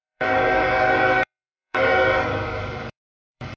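Freight locomotive air horn sounding for a grade crossing as the train approaches: a blast ending just after the start, then two longer blasts of about a second each, with clean breaks between them.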